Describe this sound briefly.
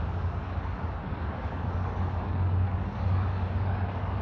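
Semi truck's diesel engine idling, a steady low hum.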